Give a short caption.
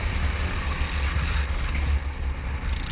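Racing kart engine heard on board.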